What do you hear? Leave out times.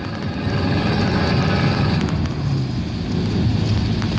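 A car driving: the steady low rumble of engine and tyre road noise, with a few faint clicks.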